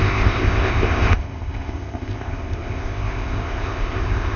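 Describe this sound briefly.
Motorcycle running along a dirt road, its engine heard under a steady rush of riding wind on the camera's microphone. The sound changes abruptly a few times where the footage cuts.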